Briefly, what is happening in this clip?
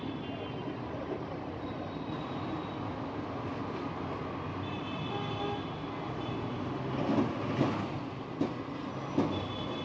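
Steady outdoor background rumble, like distant traffic.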